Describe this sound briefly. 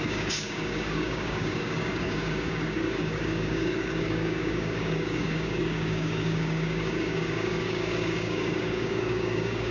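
Land train's engine running steadily as the train drives along.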